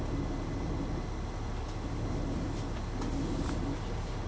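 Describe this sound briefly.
Interior of a 2004 Neoplan AN459 articulated transit bus.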